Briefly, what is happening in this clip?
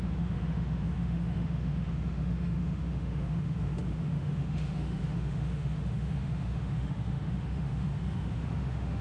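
TVR Chimaera and Griffith roadsters idling together, their Rover-based V8 engines giving a steady, deep idle.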